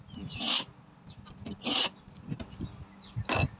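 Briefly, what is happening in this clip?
Knife blade drawn through a handheld pull-through sharpener with small sharpening stones inside.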